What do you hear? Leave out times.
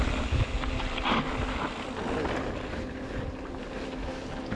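Wind rushing over the microphone and tyres rumbling over a dirt trail as a mountain bike is ridden downhill, with scattered knocks and rattles from the bike over rough ground.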